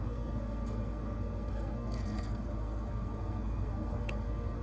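Steady low background hum. Over it, faint clinks of ice in a glass jar of sparkling water as the jar is lowered and set down, about two seconds in, and a sharper small click a little past four seconds.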